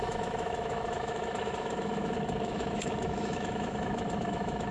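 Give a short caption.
A boat's engine running at a steady speed, with a low rumble beneath it.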